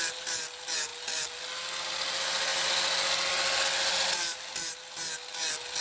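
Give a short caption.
Electric angle grinder with an abrasive disc grinding the braking surface of a bicycle rim.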